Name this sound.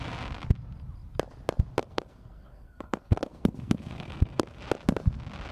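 fireworks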